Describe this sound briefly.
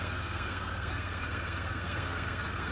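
Motorcycle engine running at a steady cruise, a low drone with small swells, under an even rush of wind and road noise.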